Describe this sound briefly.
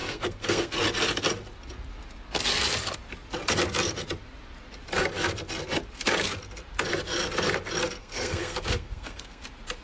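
Metal spoon scraping soft freezer frost off the inside wall of a freezer, in many short, irregular rasping strokes.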